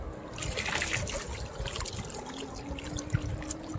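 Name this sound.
draining water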